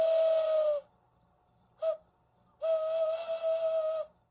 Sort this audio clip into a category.
Sound effects > Animals